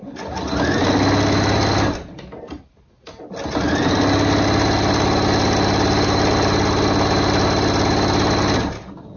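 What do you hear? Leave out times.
Pfaff Creative 4.5 sewing machine stitching a folded cotton fabric collar strip: a short run that builds up speed, a pause.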